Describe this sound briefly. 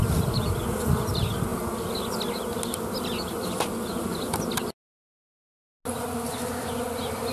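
Honeybees flying around the entrance of a wooden hive, a steady buzzing hum of many bees.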